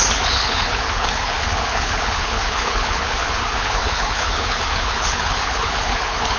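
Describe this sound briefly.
Steady rain falling, an even hiss.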